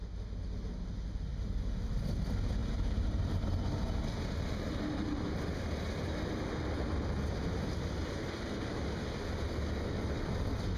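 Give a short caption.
Freight train passing close by.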